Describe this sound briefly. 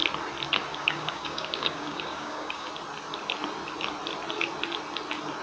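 Cat eating chunks of food from a plate.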